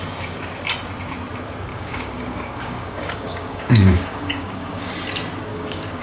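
A person quietly chewing a sandwich, with faint mouth clicks and smacks, and a short low thump about three and a half seconds in.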